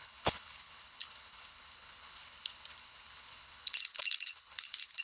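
A faint click about a second in, then a quick run of sharp clicks about three and a half seconds in: 12-volt coil relays switching on and off as contact is made and broken on the test wires.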